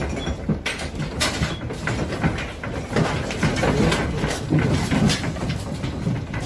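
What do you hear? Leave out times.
A building shaking in a strong earthquake.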